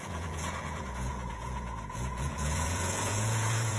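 Off-road 4x4 engines running, with one revving up and getting louder about three seconds in as a bogged vehicle tries to drive out of the mud.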